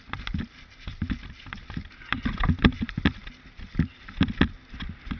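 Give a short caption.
Mountain bike riding fast down a rough, wet, muddy track: a constant rattle and clatter of the bike over bumps, with wind rumbling on the microphone and tyres running through mud and puddles.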